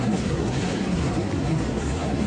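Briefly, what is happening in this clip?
KAI diesel-electric locomotive running slowly while hauling container flatcars.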